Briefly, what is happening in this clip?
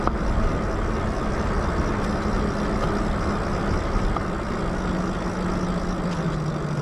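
Electric bike riding along a road.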